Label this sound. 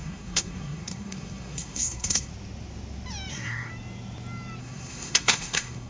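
cat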